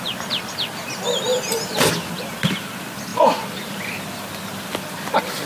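Hoyt recurve bow shot: a sharp snap of the string on release about two seconds in, followed about 0.7 s later by a fainter knock as the arrow strikes the target. Faint bird chirps come before the shot.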